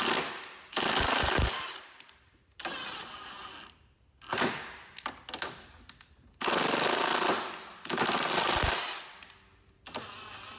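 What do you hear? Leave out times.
Impact gun hammering on the locking nuts of a snowmobile's steering post bushing block.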